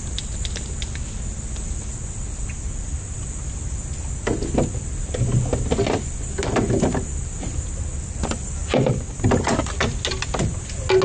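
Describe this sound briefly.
Crickets or similar night insects keeping up a steady high-pitched drone over a steady low rumble.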